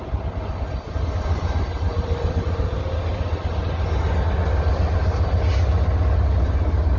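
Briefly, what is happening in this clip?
Low road rumble from inside a moving car.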